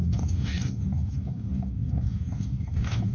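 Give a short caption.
Steady low rumble of a car's engine and road noise heard from inside the cabin, with a few faint clicks.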